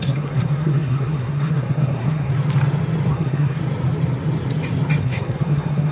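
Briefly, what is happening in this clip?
A steady low hum throughout, with quick runs of sharp metallic clicking from hand tools working on a diesel engine's cylinder head.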